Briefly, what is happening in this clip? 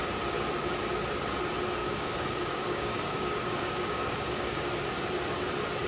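Steady machine noise: an even hiss with two constant hum tones, one mid-pitched and one higher, unchanging throughout.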